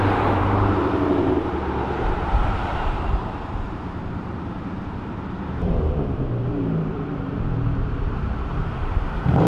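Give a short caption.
Several cars' engines revving as they accelerate away on a street, each rev rising and falling in pitch through the gears.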